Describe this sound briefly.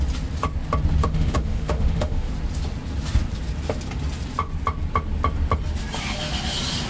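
Meat cleaver chopping roast pork on a thick wooden chopping block.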